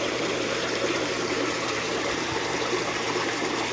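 Steady running, trickling water at a garden fish pond, with a faint low hum underneath.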